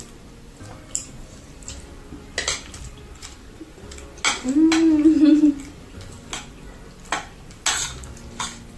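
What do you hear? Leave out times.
Metal spoons clinking and scraping on a ceramic plate while two people eat from it, in scattered sharp clicks with short pauses between.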